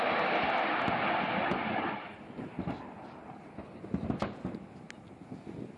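Weapons fire from a military attack helicopter on a live-fire range: a loud, sustained crackling roar that cuts off about two seconds in. Scattered bangs and thumps follow, from rounds or rockets striking the hillside.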